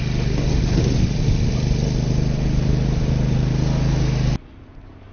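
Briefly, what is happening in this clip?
Riding lawn mower engine running steadily close by, a loud even drone.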